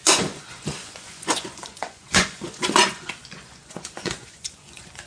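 Scattered knocks and light clatter of kitchen things being handled on a counter, with three louder knocks among them.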